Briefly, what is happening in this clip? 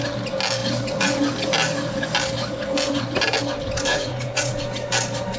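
An electric stand mixer starts up and runs steadily, its dough hook turning lumps of dough and sugar in a stainless steel bowl.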